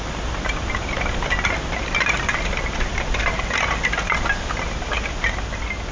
Takano Shrine, Rittō-shi, Shiga-ken, Japan - Takano Shrine on a Windy December Day
At Takano Shrine in Ritto City, Shiga Prefecture, Japan, we can hear wind blowing through high trees in the sacred grove; noisy aircraft, traffic, and other human sounds; several species of birds; and the clatter of wooden prayer tablets that hang near the main sanctuary.
12 December